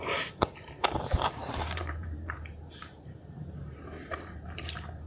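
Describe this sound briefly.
Close-miked chewing of a mouthful of instant noodles and sausage, wet and irregular, with occasional light clicks of chopsticks and a serving ladle against a glass dish.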